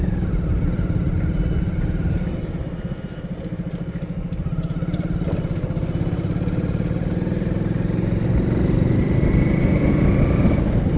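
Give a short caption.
Motorcycle engine running at road speed while riding.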